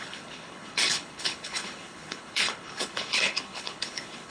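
Soft rustles of angel oracle cards being shuffled and drawn: three short brushes about a second in, at about two and a half seconds and near three and a half seconds, over near silence.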